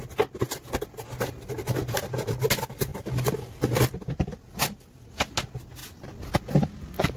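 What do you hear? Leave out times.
Thin plastic of an empty oil jug crackling and clicking irregularly as a knife blade is worked through it and hands grip and flex it. A faint low hum runs underneath.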